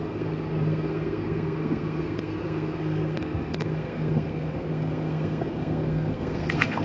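Steady low engine drone with a constant pitch, with a few light clicks near the end.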